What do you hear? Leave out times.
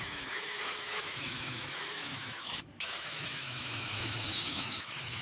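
Angle grinder running under load, grinding down a cast aluminium knife handle held in a vise.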